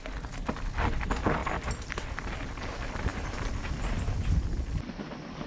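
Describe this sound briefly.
Mountain bike riding down a rough dirt trail: tyres running over dirt and stones and the bike rattling with many quick knocks, with wind rumbling on the action-camera microphone.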